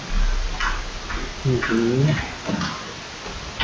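A few scattered clicks and ticks from a computer mouse as a document is scrolled, with a sharper click near the end. A short hummed voice sound comes about halfway through.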